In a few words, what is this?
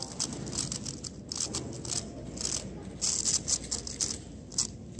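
puzzle cube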